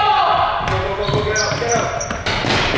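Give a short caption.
Ball hockey in a gymnasium: hockey sticks and the ball knocking sharply against each other and the hardwood floor, over and over at an uneven rhythm. Players' shouts and calls come in between.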